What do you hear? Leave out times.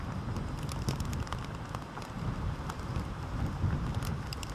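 Tropical-storm wind gusting against the microphone in a heavy, churning rumble, with rain and sharp ticks of drops striking the camera's waterproof housing.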